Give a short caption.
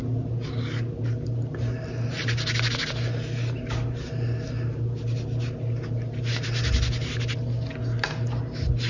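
A hand forming tool rubbing and scraping over a warm, wax-dipped leather knife sheath with the knife inside, in irregular stretches of scratchy strokes: the final forming of the sheath to the knife while the wax is still warm. A couple of sharp knocks stand out, over a steady low hum.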